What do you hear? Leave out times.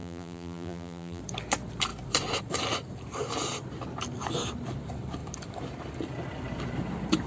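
Close-miked chewing of a person eating a meal of rice and fried food by hand, with many irregular short mouth clicks and smacks.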